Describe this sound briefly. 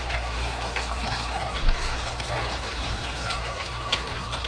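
Fish frying in a saucepan of hot oil: a steady sizzle, with a few light clicks along the way.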